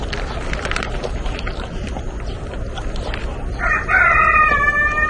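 A rooster crowing once, one long drawn-out call starting about three and a half seconds in. Before it, short clicks and smacks of dogs taking and chewing treats from a hand.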